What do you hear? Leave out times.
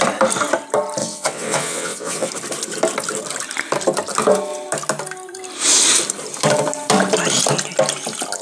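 Tap water running into a stainless steel kitchen sink while hairbrushes are rinsed and scrubbed under it. Irregular knocks and clatter come through as the plastic brushes are handled against the sink.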